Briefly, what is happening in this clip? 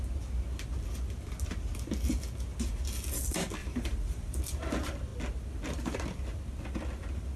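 A small cardboard toy box sealed with tape being picked and pried at by hand: quiet scratching and crinkling of tape and packaging.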